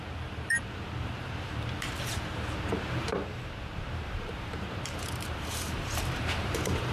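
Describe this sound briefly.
Workbench handling sounds: a few scattered knocks and taps as a wooden strip and a small metal square are set down on a wooden box and a pencil marks the wood, over a steady low shop hum.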